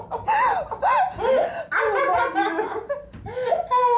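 Women laughing hard, in repeated bursts whose pitch rises and falls.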